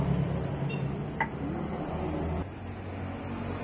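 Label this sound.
vehicle engine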